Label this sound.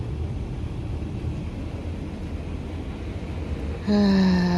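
man sighing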